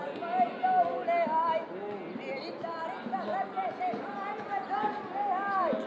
Ob. Königsstraße, Kassel, Germany - A postcard from Kassel
Tascam DR-05 + Soundman OKM I
Hessen, Deutschland, 7 August 2022